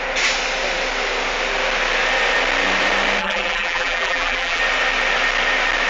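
Cabin noise inside a moving BRT bus: steady engine and road noise that grows louder about two seconds in, with a short click about half a second in.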